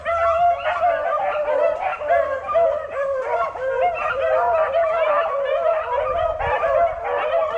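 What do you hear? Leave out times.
A pack of beagles baying, many voices overlapping in a continuous chorus of yelps and howls, as the hounds run a rabbit's trail.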